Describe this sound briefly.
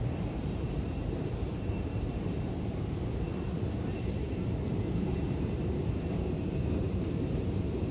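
Steady low rumble and hum of a London Underground station escalator being ridden.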